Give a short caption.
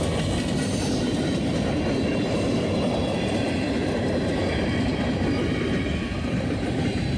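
Freight train cars rolling past a road crossing: a steady, loud rumble and rattle of steel wheels on the rails.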